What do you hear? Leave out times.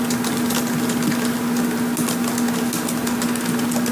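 Typing on a keyboard: irregular runs of soft key clicks, with a steady hum underneath.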